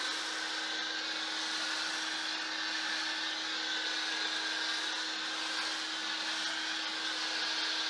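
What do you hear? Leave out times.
Pressure washer running through an MJJC Pro foam cannon with a 1.1 mm orifice, spraying car-wash soap foam onto a car: a loud, steady spray hiss over a constant motor hum.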